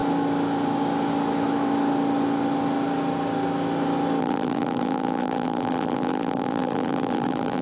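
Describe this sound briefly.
Subway car standing at the platform with its doors open, its air-conditioning and on-board equipment running with a steady hum and hiss.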